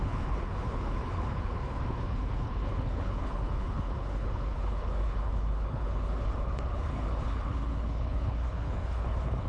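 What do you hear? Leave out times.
A car driving steadily: a constant low rumble of engine and tyre noise, with faint whining tones that drift slowly in pitch.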